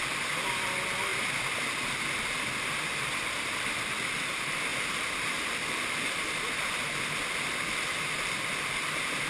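Steady rushing of a mountain stream pouring down a narrow rock chute into a plunge pool: small cascade white water.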